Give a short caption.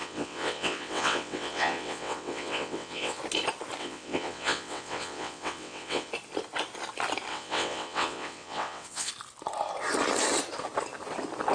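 Close-up eating sounds.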